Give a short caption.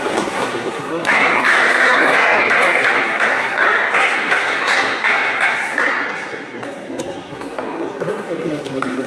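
Celluloid-plastic table tennis ball being struck back and forth in rallies: rapid sharp clicks off the rubber-covered bats and the table top, echoing in the hall.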